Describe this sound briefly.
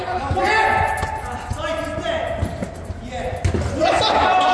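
A football being kicked and bouncing on artificial turf.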